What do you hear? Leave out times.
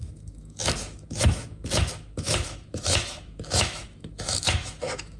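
Kitchen knife slicing peeled onions on a bamboo cutting board.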